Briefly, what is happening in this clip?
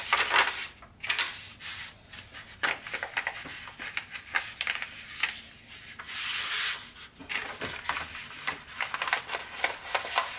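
A sheet of Tant origami paper crinkling and rustling as it is folded and creased by hand, in irregular bursts of rubbing and crackling.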